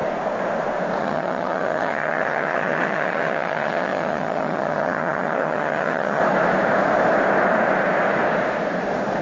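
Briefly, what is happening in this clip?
Ocean surf.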